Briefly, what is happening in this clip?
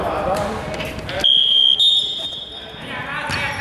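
Indoor basketball game echoing in a large sports hall: players' voices and shouts over the ball bouncing on the wooden court.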